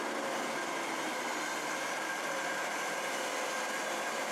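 Front-bumper winch on a Land Rover Discovery 2 hauling in its line under load to drag the vehicle out of a rut: a steady motor whine over a dense mechanical hiss.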